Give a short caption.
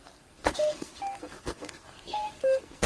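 Metal detector, an AKA Berkut 5, giving short beeps that keep jumping in pitch: an inconsistent signal over an unclear target. About seven beeps.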